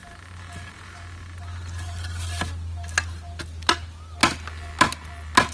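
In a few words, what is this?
machete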